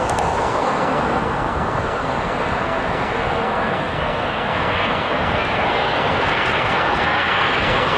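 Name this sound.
jet airliner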